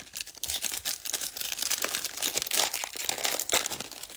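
Foil wrapper of a baseball card pack being torn open and crinkled by hand, a dense run of fast crackles.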